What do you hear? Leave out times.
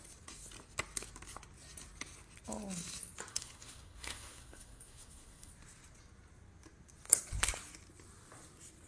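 Plastic courier mailer and paper packaging rustling and crinkling as it is handled and unfolded.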